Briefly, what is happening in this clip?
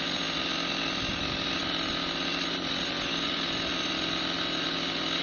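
Dremel rotary tool with a cutting disc grinding through a motorcycle's rear frame rail: a steady, loud grinding with a high whine that wavers slightly in pitch as the disc bites.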